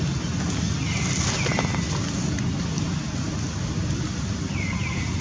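Outdoor ambience: a steady low rumble, with a pair of short high chirps sliding downward about a second in and another pair about four and a half seconds in.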